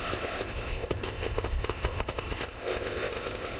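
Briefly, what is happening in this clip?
Skimmer ice boat's runners hissing and scraping over the ice at speed, with a heavy rumble of wind buffeting the boat-mounted microphone.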